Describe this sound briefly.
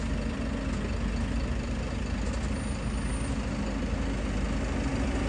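Diesel engine of a heavy goods truck running, a steady low rumble.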